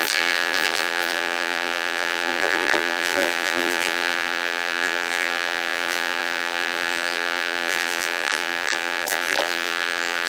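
Scattered sharp metallic clicks and knocks from the segmented fence plates of a spindle moulder being slid and set by hand over a steady faint hiss; the loudest click comes about two and a half seconds in, and a quick run of four near the end.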